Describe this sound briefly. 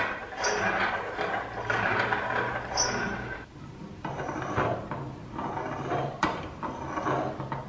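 Restored wall-mounted coffee grinder being worked by hand.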